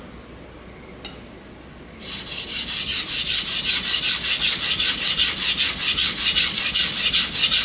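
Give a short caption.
Steel kitchen knife blade stroked rapidly back and forth on a wet whetstone.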